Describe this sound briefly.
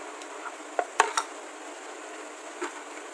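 Empty plastic drink bottle holding dry cat treats, pushed and rolled on a hard floor by a cat.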